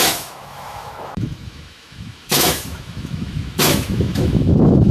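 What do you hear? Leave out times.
Pneumatic nailer firing nails through balusters into a wooden strip.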